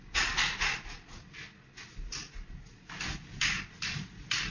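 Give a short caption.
Facade roller loaded with thick joint compound being worked across a plasterboard ceiling on a telescopic pole.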